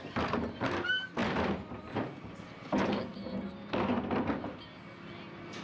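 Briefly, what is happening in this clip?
Green wheelie bin being emptied on a refuse truck's Terberg electric lift.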